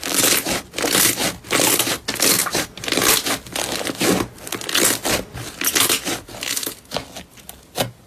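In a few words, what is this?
slime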